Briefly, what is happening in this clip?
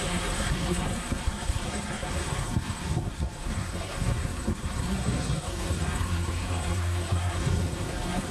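DJI Phantom quadcopter's electric motors and propellers running in flight, heard close up from the GoPro mounted on the craft. A loud buzzing whine whose pitch wavers as the throttle changes, with a steady thin high tone underneath.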